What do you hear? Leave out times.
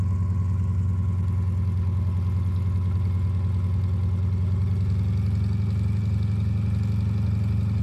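Yak-52's nine-cylinder radial engine idling steadily with its propeller turning.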